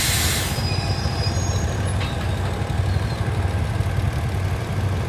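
GEK-class diesel-electric locomotive idling with a steady low rumble while the train stands at a halt. A loud hiss of released air cuts off suddenly about half a second in.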